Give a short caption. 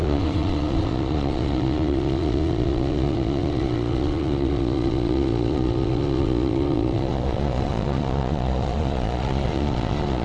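Sport motorcycle engine running under way, heard over a steady rush of wind and road noise.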